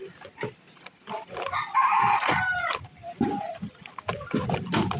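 A rooster crows once, starting about two seconds in and lasting about a second; it is the loudest sound. Around it come short, sharp clicks of metal scissors snipping the bonsai cutting's roots.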